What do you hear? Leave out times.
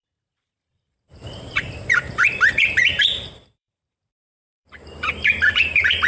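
Olive-winged bulbul singing.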